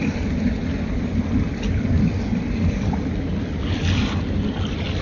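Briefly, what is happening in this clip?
Distant rumble of a four-engined jet airliner climbing away, mixed with wind on the microphone.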